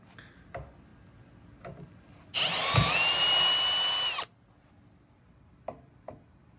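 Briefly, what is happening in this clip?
Power drill backing the screws out of a PA speaker's metal grille.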